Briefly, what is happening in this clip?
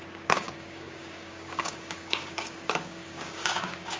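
Scattered light clicks and taps of small hard objects being handled, irregular.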